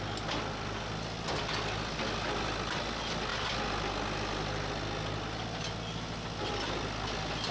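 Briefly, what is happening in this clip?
Farm tractor engine running at low revs as the tractor slowly manoeuvres a four-wheeled farm trailer, with scattered clanks and knocks throughout.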